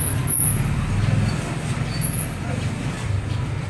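A steady low rumble like a motor vehicle's engine running, with two short sharp sounds right at the start and about half a second in.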